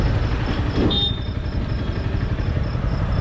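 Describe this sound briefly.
Honda CBR250R's single-cylinder engine running on the move in traffic.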